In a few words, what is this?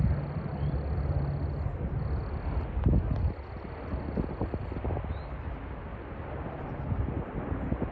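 wind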